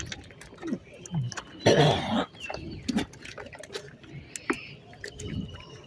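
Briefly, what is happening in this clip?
Water splashing and streaming as a seine net full of fish is hauled out through shallow pond water.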